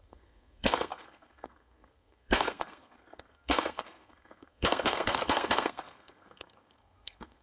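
Pistol shots: three single shots spaced a second and a half apart, then a fast string of about six shots about four and a half seconds in, each shot trailing off briefly.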